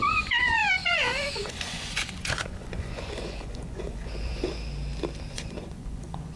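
A child's high, wordless voice sliding up and down like a meow for about two seconds. A couple of sharp clicks follow, then faint crunching as biscuits are nibbled and chewed.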